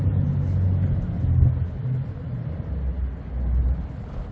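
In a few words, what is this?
engine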